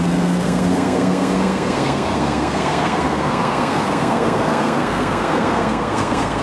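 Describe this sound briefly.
Steady hum of outdoor road traffic, with no single event standing out.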